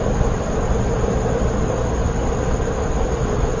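Steady low buzzing hum over a background hiss, unchanging throughout.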